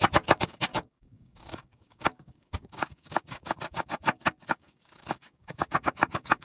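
Kitchen knife slicing onion and then tomato on a wooden cutting board: quick runs of sharp taps as the blade meets the board, several a second, broken by short pauses.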